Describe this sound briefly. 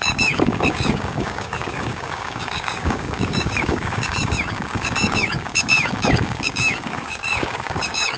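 Walking in light rain: footsteps and the hiss of rain, with short, high, squeaky chirps repeating many times in quick clusters.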